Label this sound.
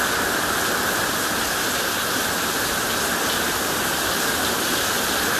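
rain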